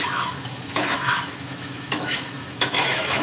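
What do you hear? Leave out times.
Steel spatula scraping and knocking in a frying pan of fish curry as fried fish pieces are stirred in.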